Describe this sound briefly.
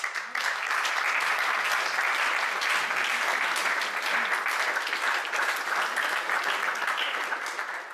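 Audience applause.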